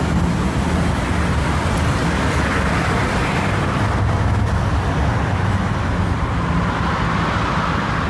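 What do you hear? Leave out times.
Road traffic.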